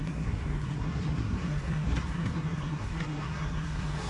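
Steady low machine hum, unchanging in pitch and level, with a few faint ticks over it.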